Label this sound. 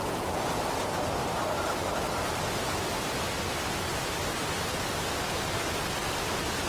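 waterfall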